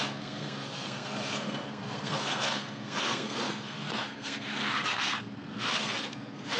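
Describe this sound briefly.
Repeated scraping and clattering of a metal pizza peel and pizza screen on a deck oven's stone floor, over a steady low machine hum.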